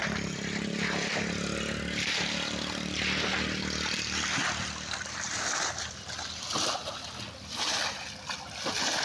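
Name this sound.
water splashing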